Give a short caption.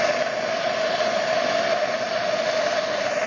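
Propane torch burning steadily, a constant loud rush of flame with an even hum-like tone in it, as it heats aluminum to melt brazing rod into a joint.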